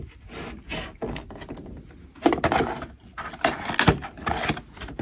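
Cardboard model-car box being handled and opened: scattered rustles, taps and clicks of card and flaps, the loudest few clicks about four seconds in.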